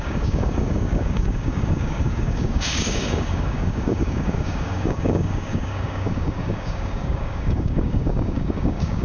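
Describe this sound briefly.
Heavy rumble of a garbage truck's diesel engine running, mixed with wind buffeting the microphone.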